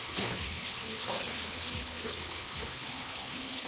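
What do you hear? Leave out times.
Sliced carrots and tomatoes sizzling in oil in a frying pan, stirred with a spatula, with a few brief scrapes of the spatula against the pan.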